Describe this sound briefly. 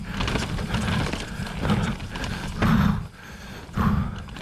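Enduro mountain bike descending a rough downhill trail at race speed: a steady low rumble of tyres on dirt and rock, with frequent rattling knocks from the bike's frame, drivetrain and suspension.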